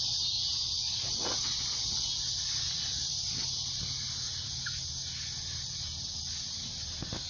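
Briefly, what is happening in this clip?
Summer insect chorus.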